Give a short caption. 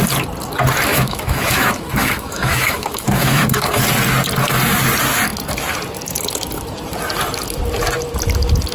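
Wet squishing and scraping as hands press mashed tomato pulp against a perforated metal drum lined with a woven plastic sack, with tomato juice dripping and trickling. Irregular small clicks and splats.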